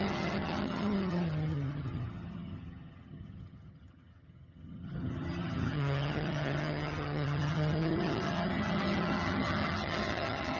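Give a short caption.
Old sedan's engine revving hard in two long surges while it drives circles on ice with the wheels spinning.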